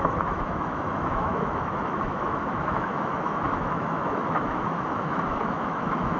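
Steady rushing noise of falling water from the waterfall and river below, with a few faint clicks of footsteps on the path.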